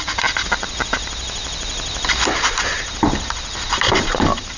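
A few scattered light knocks and clicks over a low hiss, the sharpest about two and a half seconds in and a small cluster around three to four and a half seconds.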